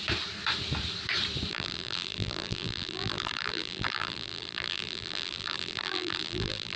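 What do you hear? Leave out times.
Thick spiced masala paste sizzling in oil in a nonstick frying pan while a spatula stirs it, giving a steady sizzle with many short scraping strokes and knocks against the pan. The masala is being fried down with its spices.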